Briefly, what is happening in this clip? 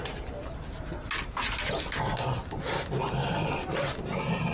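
A French bulldog scrabbling its claws against a wooden door, in quick irregular scratches, with a few short low vocal sounds in between.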